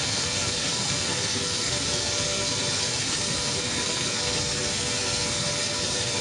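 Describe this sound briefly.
Machinery of a maize flour milling plant running: a steady mechanical noise with a strong hiss on top and steady hums beneath.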